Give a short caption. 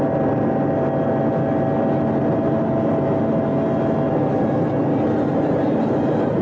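Helicopter engine and rotor noise heard inside the cabin in flight: a loud steady drone with a constant high tone running through it.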